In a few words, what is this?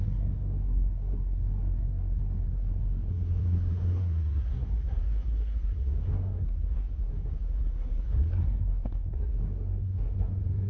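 level crossing bell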